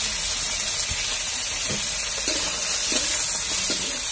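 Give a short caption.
Chicken skin and pieces sizzling in a metal kadai over a wood fire. A flat metal spatula scrapes and knocks against the pan as the food is stirred.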